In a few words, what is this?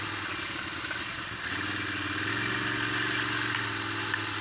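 ATV engine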